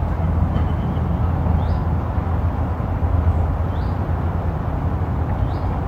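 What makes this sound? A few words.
bird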